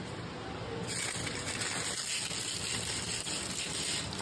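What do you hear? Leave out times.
Takeaway food packaging being opened by hand.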